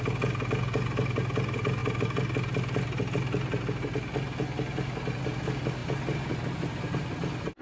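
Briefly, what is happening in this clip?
Honda ATC 250R's two-stroke single-cylinder engine running steadily at idle.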